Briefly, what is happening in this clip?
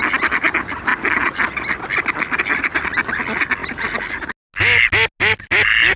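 Mallard quacking, played as a lure for hunting mallards.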